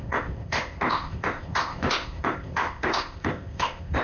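Table tennis rally: the celluloid/plastic ball clicking sharply off the table and off rackets faced with XIOM Omega VII China tacky-tension rubber, in an even run of about four hits a second.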